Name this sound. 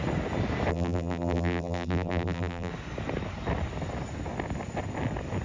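jet aircraft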